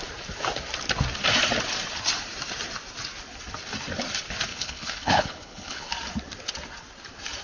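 Footsteps and rustling of brush and sticks as hound pups and a person move through dense forest undergrowth, in irregular steps and crackles. One sharp, louder sound stands out about five seconds in.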